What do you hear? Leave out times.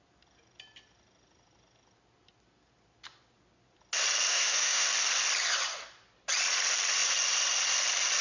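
Electric hand blender with a whisk attachment whirring as it beats a liquid egg, sugar and butter mixture in a bowl.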